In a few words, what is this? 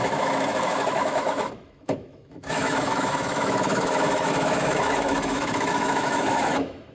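hole saw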